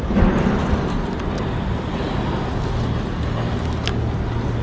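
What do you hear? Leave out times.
Bicycle rolling over a packed dirt floor.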